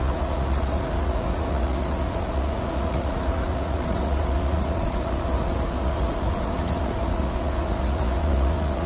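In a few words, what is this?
computer mouse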